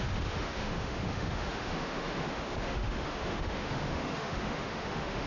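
Sea surf washing against a rocky lava-rock shoreline below a cliff, a steady rushing wash, with wind buffeting the microphone, heaviest near the start.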